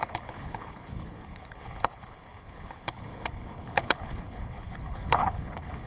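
Mountain bike riding over a rough grassy singletrack, heard from a helmet camera: a steady rumble of wind on the microphone with irregular sharp clicks and rattles as the bike jolts over bumps.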